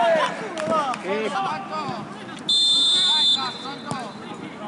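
Players' voices shouting on a five-a-side pitch, then a referee's pea whistle blown once for about a second, just after the middle. A single sharp knock follows a moment later.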